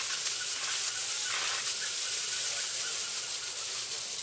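Steady hiss of water spraying, with faint voices behind it.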